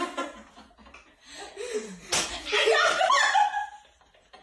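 Young women shrieking and laughing in excited bursts, with one sharp smack a little over two seconds in.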